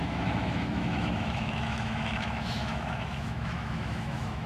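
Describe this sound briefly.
Late model stock car engines running slowly, a steady rumble with no revving.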